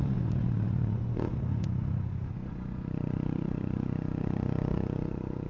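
Yamaha FZ's single-cylinder engine running through an aftermarket Akrapovič-replica exhaust while the bike is ridden at steady throttle, heard from the rider's helmet. The engine note changes about halfway through.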